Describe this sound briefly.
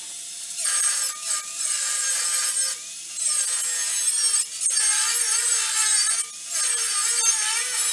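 Angle grinder with its disc biting into steel in repeated passes, its pitch wavering as the load changes.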